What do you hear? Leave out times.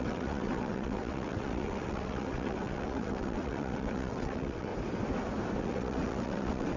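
Wind rushing over the microphone of a camera riding on a moving e-bike, with tyre noise from the asphalt underneath.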